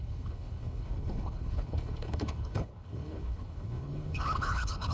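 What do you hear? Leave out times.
Jeep engine running at low trail speed.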